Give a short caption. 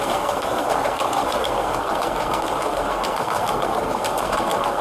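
Model railway train running steadily: a kit-built A4 locomotive hauling a rake of coaches. Its wheels make an even rolling rumble on the track, with a rapid, irregular patter of small clicks as they cross rail joints and pointwork.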